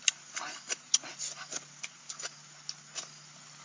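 Close eating sounds: irregular wet clicks and smacks of chewing, and of grilled rat meat being torn apart by hand, several a second, over a faint steady hum.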